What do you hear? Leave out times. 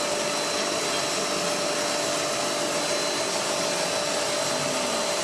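PE air bubble film machine running: a steady whir of motors and blowers with a constant hum and a thin high whine over it.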